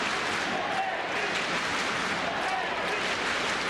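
Large arena crowd noise: steady applause mixed with many voices at once.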